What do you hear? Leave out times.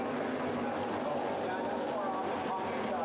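Slingshot dirt race cars' small engines running at speed as they lap the track, a steady, loud drone of engine noise with pitch wavering as cars pass.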